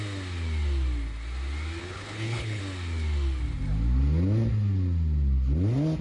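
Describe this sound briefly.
Mazda MX-5 engine idling steadily through its original exhaust. After a short break it is cold-started through a new stainless-steel exhaust: the starter cranks briefly, the engine catches and holds a loud, steady fast idle.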